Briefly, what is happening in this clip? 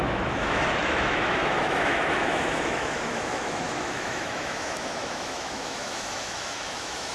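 Boeing 737-800's CFM56 jet engines in reverse thrust during the landing rollout on a wet runway.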